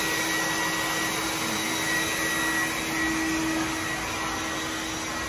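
Wet/dry shop vacuum running steadily: a constant rushing air noise with a steady motor whine. It is clearing up the grease-laden water spilled from the old grease interceptor.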